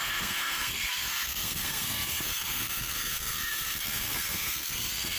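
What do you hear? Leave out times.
Makita DGA504Z 18 V cordless 125 mm angle grinder spins up and cuts through 3 mm cold-rolled steel plate with a cutting disc.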